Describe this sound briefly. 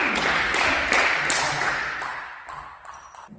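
Table tennis rallies: the plastic ball clicking in quick alternation off the players' bats and the table, echoing in a sports hall, with short pauses between points.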